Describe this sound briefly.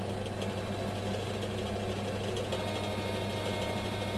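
A metal lathe runs steadily, spinning an electric motor armature for a light skim of its worn commutator.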